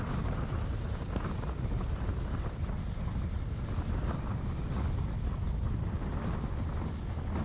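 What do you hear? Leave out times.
Wind buffeting the camera's microphone and a Lindauer Top sledge's runners scraping steadily over packed snow during a fast descent.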